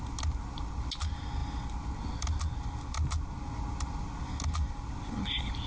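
Scattered clicks from working a laptop, about ten in all, some in quick pairs, over a steady low room rumble.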